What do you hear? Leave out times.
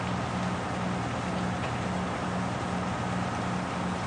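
Backhoe loader's diesel engine running steadily, without revving.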